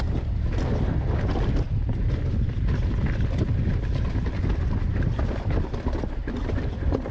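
Wind buffeting an action camera's microphone on a fast downhill mountain bike run, over a steady low rumble with constant clatter and knocks from the bike on the trail.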